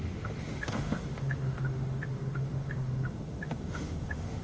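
Power-folding door mirror motor of a 2013 Kia Cerato, heard from inside the cabin, humming steadily for about two and a half seconds as the mirror swings back out, then stopping. A light, regular ticking, about three ticks a second, runs under it throughout.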